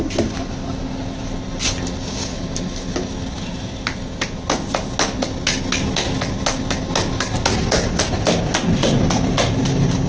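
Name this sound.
hands patting dough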